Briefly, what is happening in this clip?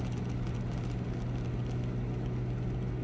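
Car travelling at a steady highway speed: a steady, even drone of engine and road noise with a strong low hum.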